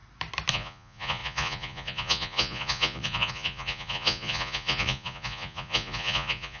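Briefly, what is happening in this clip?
Continuous fast typing on an AULA F3032 gasket-mount mechanical keyboard with pre-lubed AULA tactile switches and transparent PC keycaps: a dense run of solid-sounding keystrokes.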